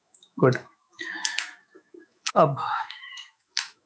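A few sharp, short clicks, two close together about one and a half seconds in and one more near the end, with faint scratchy handling noise between them.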